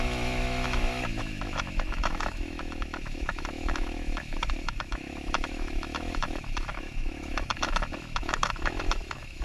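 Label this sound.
dirt bike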